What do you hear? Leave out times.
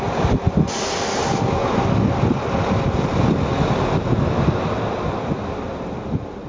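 An HS1 multi-purpose vehicle and track machine rumbling past on the high-speed line, mixed with wind buffeting the microphone.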